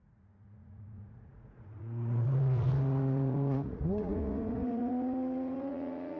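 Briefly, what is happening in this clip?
Porsche 718 GT4's 4.0-litre flat-six through a Soul Performance race exhaust, driven hard.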